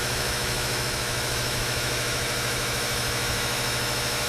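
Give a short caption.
Paramotor engine and propeller running steadily in flight.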